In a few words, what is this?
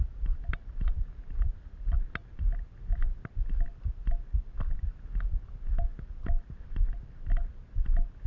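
footsteps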